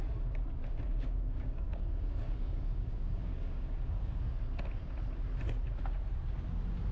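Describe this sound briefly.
Street noise picked up from a moving bicycle: a steady low rumble of wind and road noise on the microphone, with scattered light clicks and knocks.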